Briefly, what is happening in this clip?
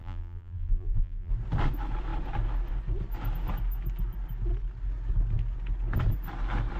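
Mountain bike rolling fast down a dirt trail: tyres on dirt and the bike rattling and knocking over bumps, with many short clicks, over a steady low rumble of wind on the microphone.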